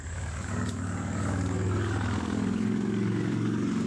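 Motorcycle engines passing by, swelling up over the first second, staying loud with a slowly shifting pitch, and dropping away at the end.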